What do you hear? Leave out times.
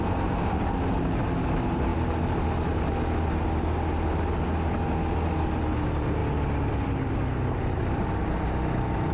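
A vehicle's engine running under way with road and wind noise. Its pitch drifts up and down with the revs.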